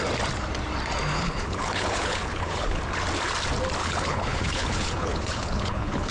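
Splashing footsteps wading through shallow river water, with the inflatable wheels of a metal kayak cart rolling and knocking over rocks as a kayak is hauled out onto the bank.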